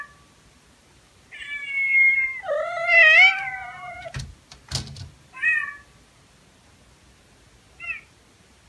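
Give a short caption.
A Persian cat meowing over and over, calling out to another cat: about ten calls, some short and some long and drawn out.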